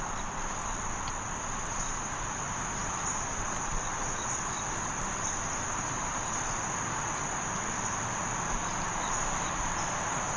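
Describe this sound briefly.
Woodland insects, such as crickets, trilling in a steady, continuous high-pitched chorus over a low background rumble.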